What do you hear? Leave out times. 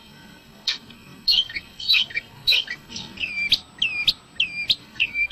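Long-tailed shrike (pentet/cendet) singing: rapid runs of short, sweeping whistled notes in phrases with brief pauses.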